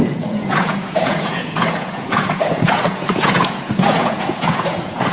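Bay horse's hoofbeats in canter on a sand arena surface, loudest about two and a half to three and a half seconds in as it passes close.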